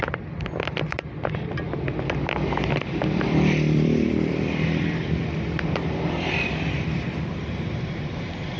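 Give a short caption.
Steady engine and road rumble from a vehicle driving through town traffic.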